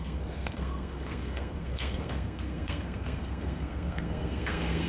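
Sharp little clicks and taps of a Sigma 24-70 mm zoom lens being handled and worked on by hand during cleaning, the loudest about two seconds in, then a brief scraping rustle near the end.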